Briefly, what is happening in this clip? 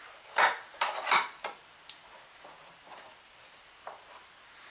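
Steel planer knife being fitted into the Kity 642 sharpener's metal knife holder by hand.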